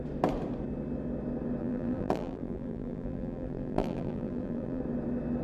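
Four sharp ticks, evenly spaced at about one every second and three-quarters, each with a short ringing tail, over a faint steady hum.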